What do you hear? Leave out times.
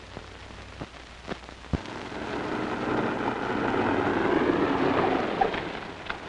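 A wood-bodied station wagon driving along a dirt road.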